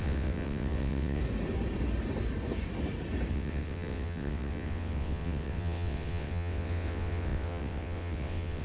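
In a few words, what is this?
freight train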